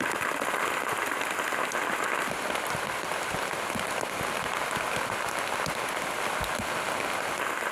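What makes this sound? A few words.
rain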